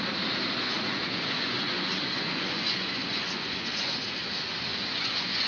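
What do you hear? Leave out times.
Freight train of hopper wagons rolling past: a steady rumble of wheels on rail with clacking over the rail joints and a high wheel squeal.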